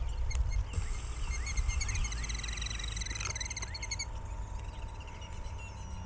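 Killdeer giving a rapid trill of short, high notes for about three seconds, starting about half a second in, as part of its broken-wing distraction display to lure intruders away from its nest.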